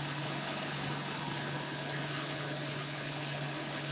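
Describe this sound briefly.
Thread rolling machine running steadily as its grooved dies roll a thread onto a steel bar: a constant machine hum with several steady whining tones.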